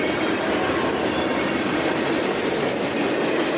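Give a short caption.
Freight train cars rolling past at speed, a steady rolling noise of steel wheels on rail. Faint high wheel squeals come through now and then.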